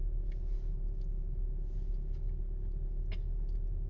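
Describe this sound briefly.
Car interior while driving: a loud, steady low rumble from the tyres and engine.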